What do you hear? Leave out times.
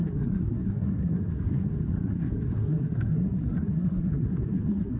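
Airbus A340-600's four Rolls-Royce Trent 500 engines spooling up to take-off thrust, heard inside the cabin.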